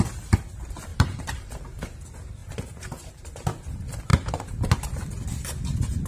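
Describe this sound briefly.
Basketball being dribbled on a concrete court: a series of irregular sharp thuds as the ball bounces, mixed with players' footfalls.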